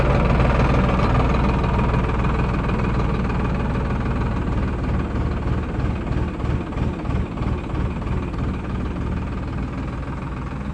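Farm tractor's diesel engine running, loud close by at first and fading steadily as the tractor drives away down the track.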